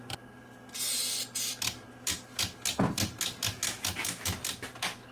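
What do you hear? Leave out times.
A short hiss of aerosol contact-cleaner spray.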